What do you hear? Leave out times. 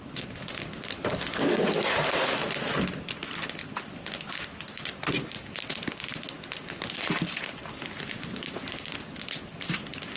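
Wood campfire crackling, with frequent sharp pops and snaps.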